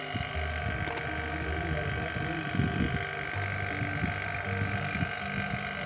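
Refrigeration vacuum pump running steadily as it evacuates the air-conditioner's refrigerant lines, with an uneven low rumble about halfway through.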